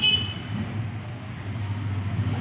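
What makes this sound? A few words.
background noise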